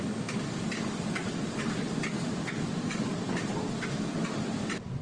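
Food sizzling in a wok while a metal ladle stirs it, scraping and clanking against the wok about twice a second. The sizzling cuts off abruptly about five seconds in.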